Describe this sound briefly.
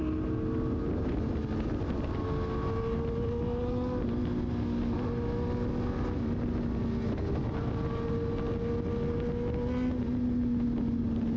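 Several superbike engines running together. Their pitches rise and fall slowly and independently over a heavy low rumble.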